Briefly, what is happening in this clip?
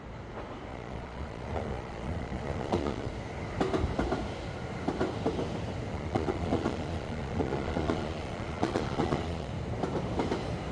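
EXO commuter train of bilevel coaches passing close by.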